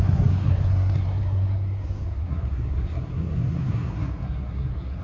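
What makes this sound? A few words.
tractor engine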